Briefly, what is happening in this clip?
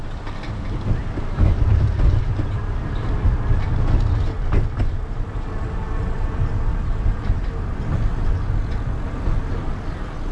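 Wind buffeting the microphone on a moving bicycle, a fluctuating low rumble over steady road noise.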